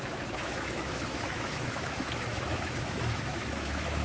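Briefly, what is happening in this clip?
Water splashing out of a drain pipe and running in a small concrete ditch: a steady rush and trickle.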